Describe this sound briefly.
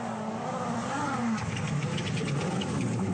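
Rally1 rally cars' turbocharged four-cylinder engines at full throttle on a gravel stage, their pitch rising and falling repeatedly through gear changes.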